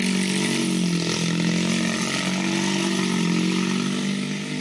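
2008 Triumph T100 Scrambler's parallel-twin engine running at low revs as the motorcycle rides away, its pitch rising and falling a little with the throttle and beginning to fade near the end.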